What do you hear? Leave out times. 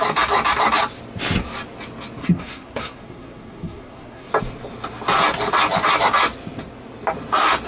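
Rapid back-and-forth rasping of a hand abrading tool across the top end of a small cedar block held in a vise, in several bursts of quick strokes.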